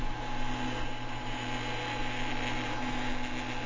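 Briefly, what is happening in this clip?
Creality Ender-3 on its stock, non-silent mainboard auto-homing: its stepper motors whine loudly over a steady hum.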